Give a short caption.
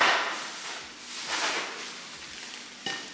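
Plastic shopping bags rustling and crinkling in several irregular bursts as groceries are pulled out of them.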